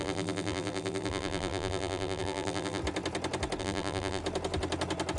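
Domestic sewing machine with a hopping foot running fast for free-motion quilting, making a rapid, even clatter of stitches. It is run fast so the curves come out in many small stitches.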